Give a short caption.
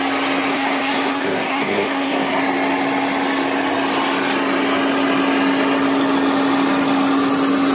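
1962 Electrolux Model C-A commercial canister vacuum running steadily, drawing air through its turbine-driven power nozzle. The owner says it sounds and runs beautifully.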